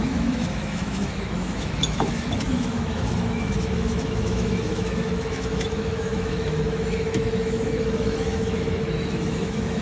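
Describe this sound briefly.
Steady low mechanical hum in the background, with a few light metallic clicks as the new hub assembly's mounting bolts are hand-threaded into the steering knuckle.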